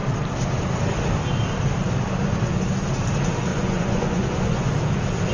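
A steady low drone runs throughout, with a small flashlight part being rubbed by hand on wet sandpaper.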